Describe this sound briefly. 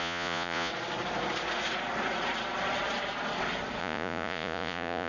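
Eurocopter EC135 rescue helicopter flying away after take-off.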